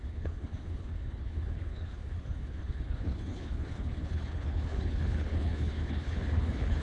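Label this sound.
freight train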